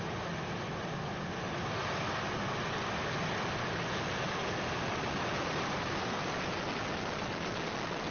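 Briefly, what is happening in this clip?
Twin J79 turbojets of an RF-4E Phantom II.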